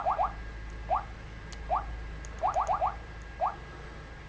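The Navroad DUXO GPS navigator's on-screen keyboard gives a short rising chirp for each key tapped with the stylus on its touchscreen. A quick run of four chirps is followed by two single ones, then another run of four and one more. Faint ticks of the stylus tip on the screen come with them.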